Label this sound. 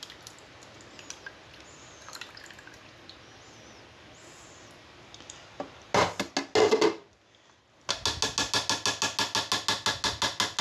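sieve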